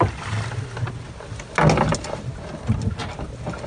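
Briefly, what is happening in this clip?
Scattered knocks, clicks and rustling as a fisherman handles a freshly caught fish and fishing tackle aboard a wooden boat, over a low steady rumble.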